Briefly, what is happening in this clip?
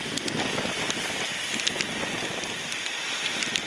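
Wind and heavy rain buffet the microphone while a landing Airbus A320 airliner passes low on final approach.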